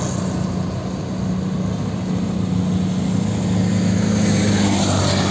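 Road traffic on a wet street: a steady engine hum with tyre noise, swelling as a vehicle passes close near the end and then easing.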